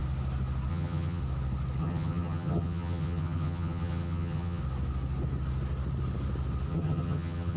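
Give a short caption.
Motorboat engine running steadily as the boat cruises over open water: a constant low drone with a thin steady whine above it.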